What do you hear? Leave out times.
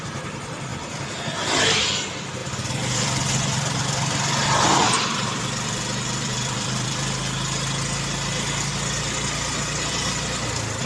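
Motorcycle engine running at cruising speed, with wind rushing over the microphone.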